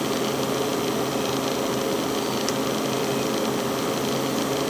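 Steady background hiss with a low, even electrical-sounding hum and no distinct event; a single faint tick about two seconds in.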